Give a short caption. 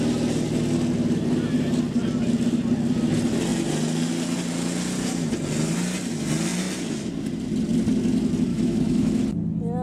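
A car's engine running with a steady note and several brief revs that rise and fall, over a crowd's chatter.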